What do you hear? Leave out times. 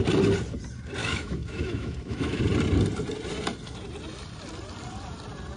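Axial SCX10 III radio-controlled rock crawler driving: its small electric motor and gears whine in uneven bursts, with scraping and knocks as it clambers over sticks and rough ground.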